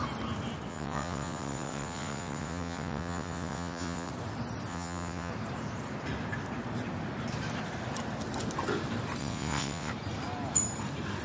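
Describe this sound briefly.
Steady low background rumble of outdoor ambience, with faint scattered clicks and a few brief high chirps.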